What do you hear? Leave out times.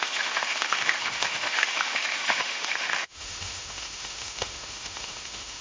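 Food frying in a hot pan, sizzling with many small pops.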